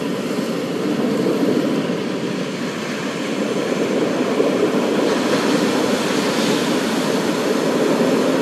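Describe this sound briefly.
Ocean surf breaking and washing onto a beach.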